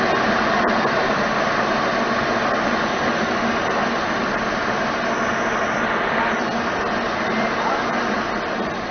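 Steady hubbub of a large arena crowd, many voices blending into one continuous din that eases slightly near the end.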